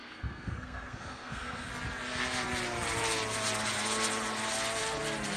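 Radio-controlled model jet flying past with its gas piston engine and JetCat P-80 turbine both running: an engine note with a hissing whine that swells to a peak about four seconds in, then fades with the pitch dropping as it goes by.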